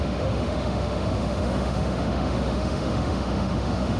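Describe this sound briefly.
JCB 3DX backhoe loader's diesel engine running steadily under load while the backhoe arm works the bucket.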